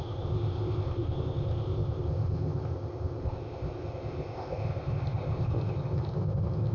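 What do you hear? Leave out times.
Muffled underwater sound of a snorkeller: a steady low rumble.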